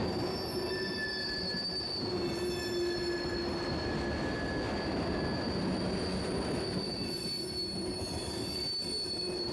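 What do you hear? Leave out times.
Steel wheels of a freight train of tank cars squealing as they roll through a curve: a steady high-pitched squeal with a lower tone beneath it over the running noise of the cars, and short clacks at irregular intervals as wheels pass over the rail joints.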